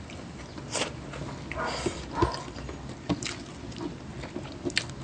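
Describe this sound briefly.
Close-up eating of chicken feet adobo by hand: wet chewing and biting with frequent sharp, irregular clicks and smacks as the skin is pulled from the small bones.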